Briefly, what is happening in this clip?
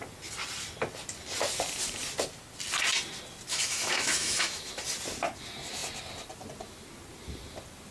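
Pages of a book being turned and flipped by hand.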